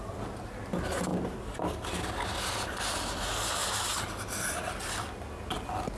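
Cardboard packaging of a Xiaomi Mi Band 4 box being handled: the paperboard inner tray slides out of its sleeve, rubbing and scraping, with a few clicks as the box is handled.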